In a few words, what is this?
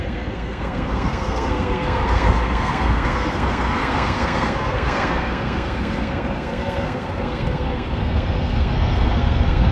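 jet engine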